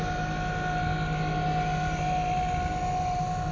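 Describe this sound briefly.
Engine running steadily at constant speed: a continuous low drone with a steady higher whine over it.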